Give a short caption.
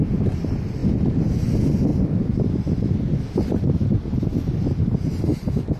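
Wind buffeting the microphone in loud, uneven gusts.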